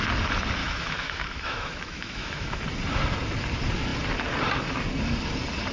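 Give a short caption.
Mountain bike descending a dry dirt trail: tyres rolling and crunching over dirt and loose stones, with wind buffeting the action-camera microphone.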